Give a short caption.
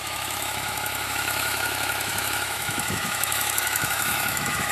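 Massey Ferguson 241 DI tractor's three-cylinder diesel engine running steadily under load while it drives a rotavator through the soil.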